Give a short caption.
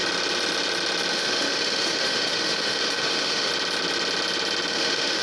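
The steady, even running of an 8 mm film projector's motor and mechanism, unchanging throughout.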